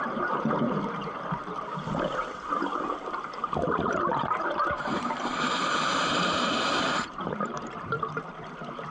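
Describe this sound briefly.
Scuba diver breathing through a regulator underwater.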